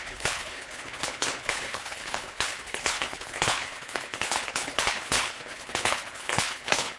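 Ground fountain firework spraying sparks with a steady hiss and dense, irregular crackling pops, several a second.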